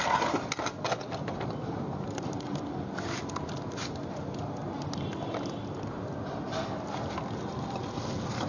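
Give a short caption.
Land snail shells clattering and water sloshing as a gloved hand rubs and stirs them in soapy water in a stainless steel pot, with many sharp clicks of shell on shell and on metal.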